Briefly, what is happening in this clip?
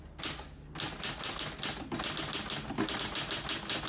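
Hermes Ambassador standard typewriter being typed on fast and steadily, a rapid run of type bar strikes hitting hard against a rock-hard platen.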